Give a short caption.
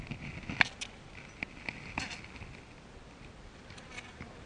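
Wooden beehive frames being pried loose with a hive tool and lifted out of the hive box: scattered sharp clicks and crackles of wood.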